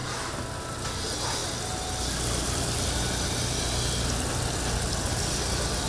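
A steady low mechanical hum under an even hiss, growing slightly louder over the first two seconds.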